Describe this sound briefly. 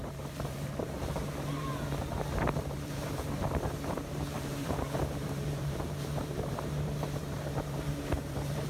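Small open boat's engine running at speed, a steady drone under the rush of wind on the microphone and water spray along the hull.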